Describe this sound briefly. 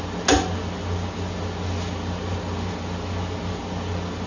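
A steady low machine hum, like a fan or air-conditioning unit running.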